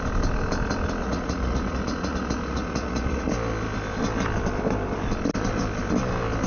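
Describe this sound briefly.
Dirt bike engine running while riding, under heavy wind noise on the microphone.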